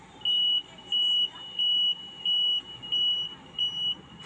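Light-rail train's warning buzzer beeping loudly and evenly, about seven short high beeps, roughly one every two-thirds of a second, over the low rumble of the train at the station platform.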